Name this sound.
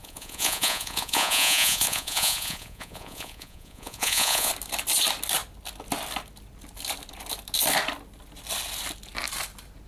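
plastic wrap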